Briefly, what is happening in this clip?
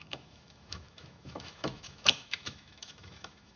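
Irregular sharp metal clicks and taps of a hand tool working at the circlip inside a VW Vanagon CV joint clamped in a vise, prying the clip out of its groove.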